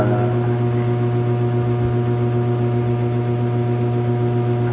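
Steady low hum made of several fixed tones, holding an even level.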